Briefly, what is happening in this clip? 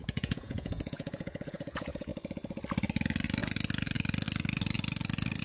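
A small engine running steadily with a fast, even low pulse.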